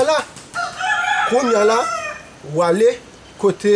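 A rooster crowing once in the background: one long call lasting about a second and a half.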